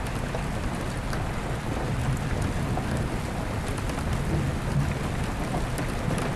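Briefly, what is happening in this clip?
Steady rain on an attic skylight heard from inside, a constant hiss with many single drops tapping on the glass. Low rumbles of distant thunder swell and fade now and then underneath.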